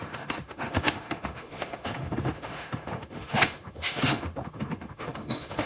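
Hands working at a car's plastic center console: irregular small clicks, taps and rustles, the sharpest click about three and a half seconds in.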